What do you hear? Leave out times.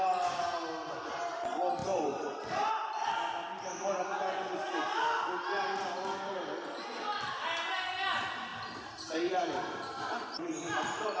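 A basketball bouncing on a hard court during a live game, with people's voices calling out over it throughout.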